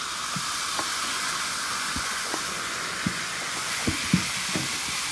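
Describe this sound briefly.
Vinegar and baking soda fizzing in a glass just after the baking soda goes in: a steady, soft hiss of carbon dioxide bubbles, with a few faint pops and clicks.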